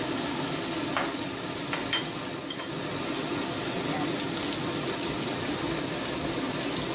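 Cubed pumpkin sizzling steadily in a frying pan, with a few light clicks about one and a half seconds in.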